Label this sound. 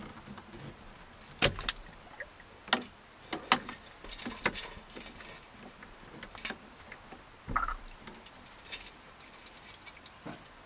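water tap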